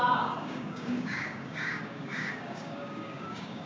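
A crow cawing three times in quick succession, a little over a second in.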